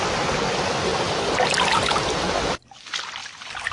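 Stream water running and trickling steadily over rock, with a brief louder patch of splashing a little over halfway; the sound cuts off abruptly about two-thirds of the way through.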